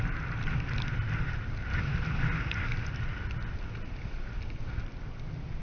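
Dog sled gliding over snow: a steady hiss from the runners with wind rumbling on the microphone, and scattered light clicks and knocks from the moving sled.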